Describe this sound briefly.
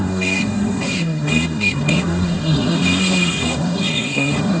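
Many small motorcycles riding together in a procession, their engines revving up and down and overlapping, with a high tone sounding on and off.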